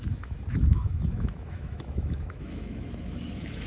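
A person and a golden retriever walking on a paved sidewalk: footsteps with light clicks and clinks from the dog's chain collar and leash, over a low rumble on the microphone that is loudest about a second in.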